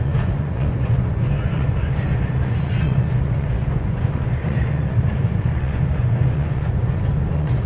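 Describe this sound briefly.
Freight cars rolling across a steel truss railroad bridge: a steady heavy rumble of wheels on the rails.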